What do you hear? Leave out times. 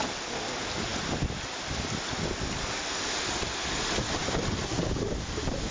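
Rushing whitewater of a river rapids ride heard from aboard a round raft.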